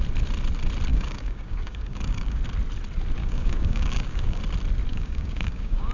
Sasino, beach entrance - wilted leaf
sitting on a beach with my ear very close to a small, wilted leaf jiggling in the wind. (sony d50 + luhd pm-01bins)
Poland, 27 May 2016, ~15:00